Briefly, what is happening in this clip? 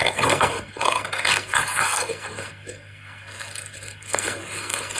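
Scissors snipping through a printed paper sheet.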